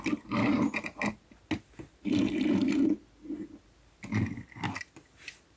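Die-cast toy cars handled on a wooden tabletop: a string of irregular scrapes, clicks and knocks as they are moved, turned round and picked up.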